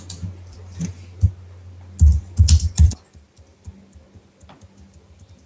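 Scattered clicks and taps at a computer: a few faint ones, then a quick cluster of about four louder clicks about halfway through. A faint, steady low electrical hum runs underneath.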